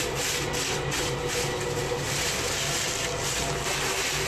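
Torn toilet paper crinkling and rustling as it is handled, with a quick run of crackles in the first second and a half and softer rustling after.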